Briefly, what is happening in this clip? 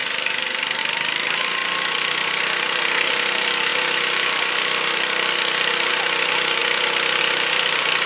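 Garden pulling tractor's engine running steadily under load as it drags a weight-transfer sled down the track, growing gradually louder as it comes closer.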